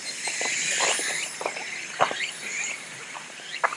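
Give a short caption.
Crickets and other insects trilling steadily in the grass, a high, even, pulsing chirr.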